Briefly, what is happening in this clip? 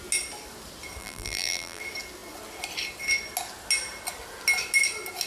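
Light kitchen clinks and taps, about a dozen spaced irregularly, each with a brief ring, as green chili–garlic paste goes into a pan of boiled chana dal.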